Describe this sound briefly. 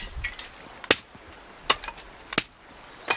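Firewood being chopped: a rustle of handling.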